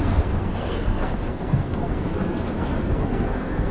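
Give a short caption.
A boat's motor running, with wind blowing across the microphone.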